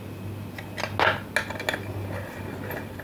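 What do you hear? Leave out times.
Scattered metallic clinks and taps of an Allen key and machine screws as a milling-machine power feed unit is bolted to its mounting plate.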